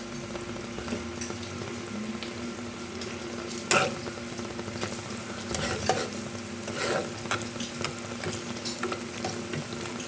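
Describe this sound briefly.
Saba banana pieces sizzling steadily in hot oil in an aluminium frying pan, with a low steady hum underneath. Metal tongs click and scrape against the pan as the pieces are turned.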